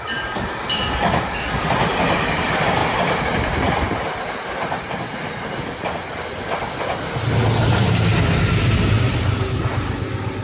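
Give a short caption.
Metro-North push-pull train of Shoreliner coaches passing through the station.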